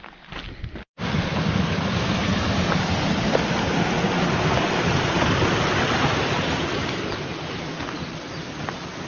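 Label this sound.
stream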